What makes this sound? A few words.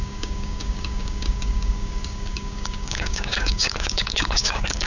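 whispering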